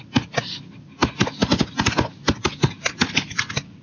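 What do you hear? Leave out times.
Typing on a computer keyboard: irregular runs of key clicks.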